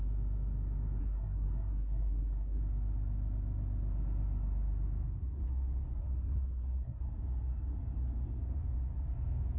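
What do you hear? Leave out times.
Detroit Diesel Series 60 marine diesel running steadily: a low, even rumble heard from inside the boat's cabin.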